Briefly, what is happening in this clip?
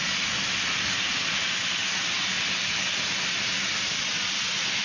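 Narrow-gauge steam locomotive blowing off steam.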